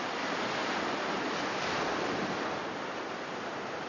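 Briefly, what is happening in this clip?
Small sea waves breaking and washing up on a cobble beach.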